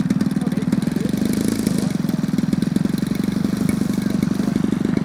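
Engine of a 1/3-scale Cub model plane with a 100cc engine, idling steadily on the ground.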